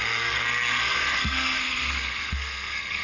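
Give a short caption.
Racing kart engine heard from on board at full racing pace.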